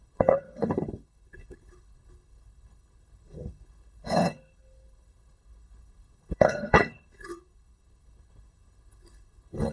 Sound effects > Objects / House appliances
FOODKware Cinematis KitchenAccessories CeramicDesk CeramicTop Put Remove Mid 02 Freebie
Placing and removing a medium ceramic lid on a ceramic surface. This is one of several freebie sounds from my Random Foley | Vol. 4 | Pots & Containers pack.
Sound, Foley, Recording, Zoom, Freebie, Effects, Close, Handling, Mid, Ceramic, PostProduction, Open